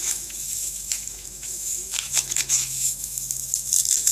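A thermoplastic cornstarch packing peanut being squeezed and crushed between the fingers, giving soft crinkling and crackling with a few sharper cracks near the end. The foam gives way easily, the sign of the flimsy starch material rather than stiff styrofoam.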